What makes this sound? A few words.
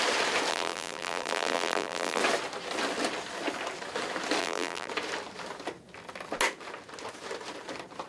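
respirator hood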